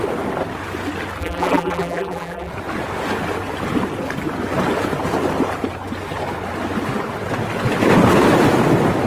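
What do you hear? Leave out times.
Ocean surf.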